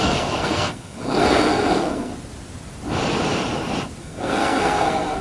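A person's faint breathing: four soft breaths of about a second each, with short silences between.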